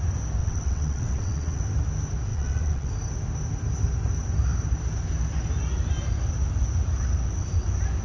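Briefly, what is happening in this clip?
Crickets trilling in a steady, high, pulsing chirr, over a low steady rumble.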